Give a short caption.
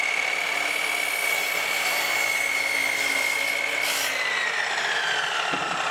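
Electric compound miter saw running and crosscutting a 1x6 board, its motor whine high and steady.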